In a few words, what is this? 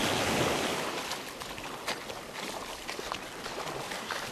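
surf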